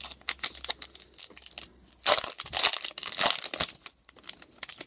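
Foil wrapper of a Pokémon trading-card booster pack being crinkled and torn open by hand, a run of crackly rustles with the loudest rips a little over two seconds in.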